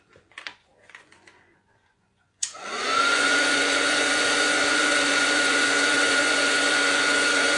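A few faint small taps, then a craft embossing heat gun switched on with a click about two and a half seconds in. Its fan spins up with a briefly rising tone and settles into a steady hum over rushing air as it heats embossing powder on a paper leaf.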